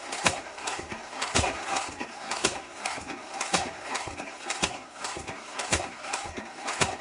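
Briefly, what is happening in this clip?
7 hp Waterloo Boy Type K single-cylinder hit-and-miss stationary engine running, an even, rapid rhythm of sharp knocks and exhaust beats.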